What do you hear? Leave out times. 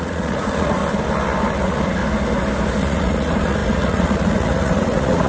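Eurocopter AS350 AStar single-engine turbine helicopter flying low and hovering, with a steady, close rotor beat and engine noise.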